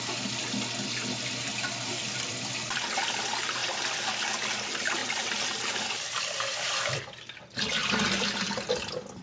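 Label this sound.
water tap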